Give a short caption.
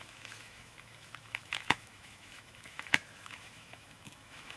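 Scissors cutting through a plastic bubble mailer: crinkling plastic with scattered sharp snips and crackles.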